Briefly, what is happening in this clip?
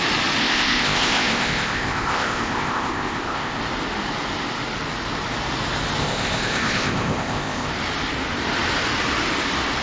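Steady rain mixed with traffic on wet streets, the hiss swelling several times as vehicles pass.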